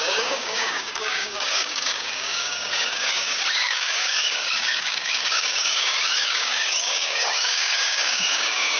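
8x8 RC truck's drive motors and gears whining as it drives, the pitch rising and falling with the throttle, with scattered clicks.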